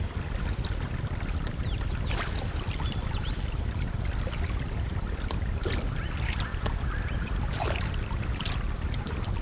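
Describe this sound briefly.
River water running and lapping steadily.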